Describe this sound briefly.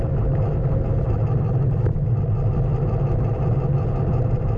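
Onewheel electric board riding along a paved street: its hub motor gives a steady whine over a low rolling rumble.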